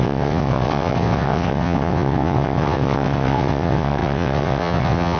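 Miniature park train running: a steady low engine hum and rumble, with a few sharp clicks in the first second.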